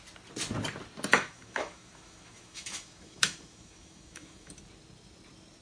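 A handful of faint clicks and light knocks of small parts and wires being handled on a workbench, the sharpest about three and a half seconds in.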